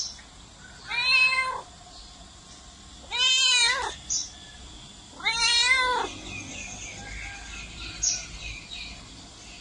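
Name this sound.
cat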